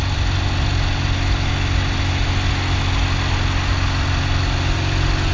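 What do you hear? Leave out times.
1972 Triumph Tiger's parallel-twin engine running steadily on the move, its note shifting a few times as the engine speed changes.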